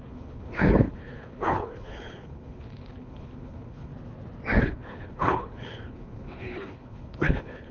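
A man's grunts and forceful exhalations, about five sharp bursts with quieter strained, wavering groans between them, as he grinds out heavy seated dumbbell shoulder-press reps near failure.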